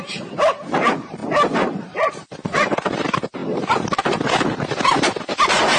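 A dog barking and yelping over and over in quick succession, loud, over a rushing noise that grows through the second half.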